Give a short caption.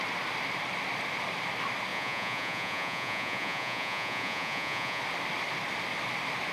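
Small woodland stream pouring out of a stone culvert and falling down a short cascade: a steady, unbroken rush of falling water.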